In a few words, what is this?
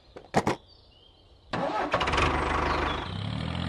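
tractor engine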